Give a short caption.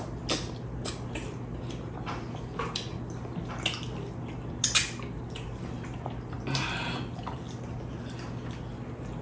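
Close-up eating sounds of two people eating amala and soup with their hands: soft wet chewing and lip smacks with scattered short clicks, over a steady low hum.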